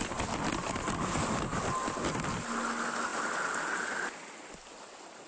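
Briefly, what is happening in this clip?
Steady rush of a rocky stream at the foot of a waterfall.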